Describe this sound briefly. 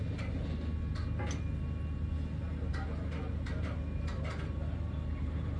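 An engine running steadily as a low drone.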